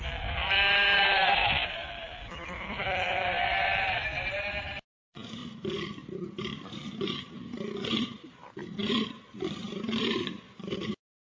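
Goat bleating in long, wavering calls for about five seconds. After a short break, a deer calls in a run of rough, short calls, about two a second, for about six seconds, then it goes quiet.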